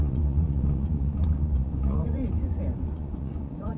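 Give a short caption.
Steady low rumble of a car driving, heard inside the cabin.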